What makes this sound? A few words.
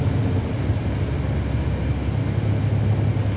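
bus engine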